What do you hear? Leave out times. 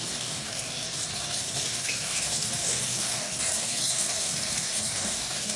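Bathtub faucet running.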